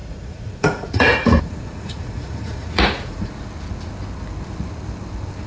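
Glass pot lids with metal rims being set down onto two white pots: a quick cluster of three or four clinks about a second in, then one more sharp knock near three seconds.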